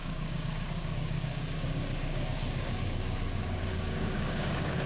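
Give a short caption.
CC201 diesel-electric locomotive hauling a passenger train at speed.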